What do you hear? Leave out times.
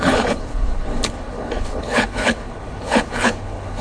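Chinese cleaver slicing raw beef tenderloin into thin slices on a wooden cutting board.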